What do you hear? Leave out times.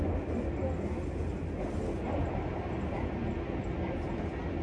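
Steady running noise of a Keisei Skyliner express train at speed, heard inside the passenger cabin: a low, even rumble of wheels on rail and the drive, with no breaks.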